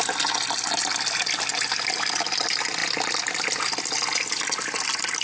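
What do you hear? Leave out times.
A thin stream of water pouring from a pipe into a plastic-barrel plant filter, splashing and trickling steadily into the water.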